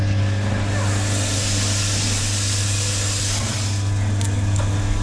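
Coffee roaster's cooling tray running: a steady motor and fan hum with hiss, and freshly roasted beans rustling as the stirring arm sweeps them around the perforated tray. It cuts off suddenly at the end.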